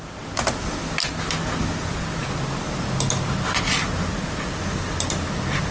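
A few scattered clicks of a laptop's keys at irregular intervals, the loudest about half a second in, over a faint low steady hum.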